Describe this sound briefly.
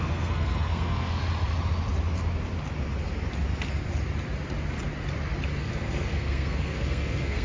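Road traffic.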